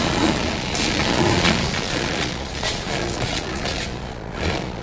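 Cardboard pieces being handled, slid and pressed together, giving irregular rustling and scraping with small knocks.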